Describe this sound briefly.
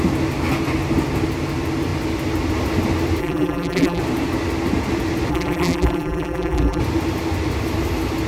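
Diesel express train running at close to 100 km/h, heard from inside the driver's cab: a steady engine drone over the rumble of wheels on the rails.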